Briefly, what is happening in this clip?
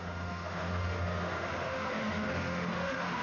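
HO-scale model freight train running along the layout track, a steady low hum that grows louder as it approaches.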